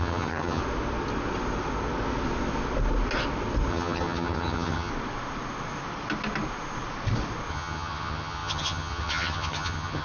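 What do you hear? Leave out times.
Steady background hiss with scattered small clicks, knocks and rustles as a person shifts in a sleeping bag and handles small things by the bed.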